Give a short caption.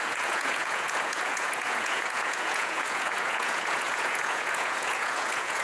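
Audience applause: many people clapping in a dense, steady stream.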